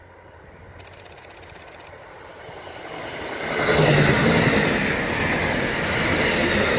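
Electric passenger train approaching and passing close at speed. Its noise builds from about three seconds in and is loud from about four seconds on, with the clatter of wheels on the rails.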